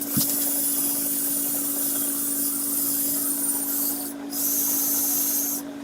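Lego Technic Liebherr R 9800 excavator model driving on its tracks: a steady electric motor whine with the rasp of the plastic tracks. There is one sharp click near the start.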